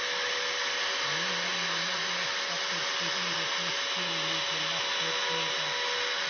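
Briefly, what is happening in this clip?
Trim router spindle of a CNC 4040 Pro running steadily with a high whine while engraving wood, under a lower hum from the stepper motors that shifts pitch and breaks off in short stretches as the axes change moves.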